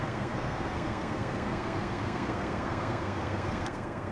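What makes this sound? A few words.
traffic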